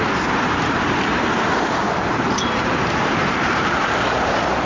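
Steady road traffic noise, a continuous rumble and hiss of cars, with a few faint light clicks.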